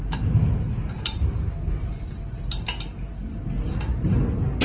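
Steel pliers clicking and clinking against gold-plated metal tubing and a plastic plug at a tube joint: a few sharp, scattered ticks, the loudest about four and a half seconds in, over a steady low rumble.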